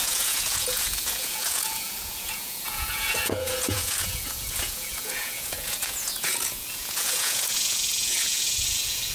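Large glazed pot being rocked and walked across a concrete pad onto wooden blocks: scattered scrapes and knocks, the loudest a sharp knock about three and a half seconds in that rings briefly. A steady high hiss runs underneath.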